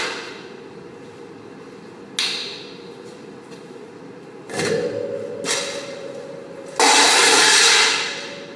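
Two sharp knocks echoing in a garage, then a louder, drawn-out clatter about seven seconds in.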